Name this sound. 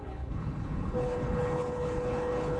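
train horn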